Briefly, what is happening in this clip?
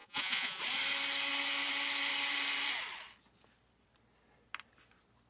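Ryobi cordless drill/driver backing out the small screws that hold the back cover on a two-stroke trimmer carburetor.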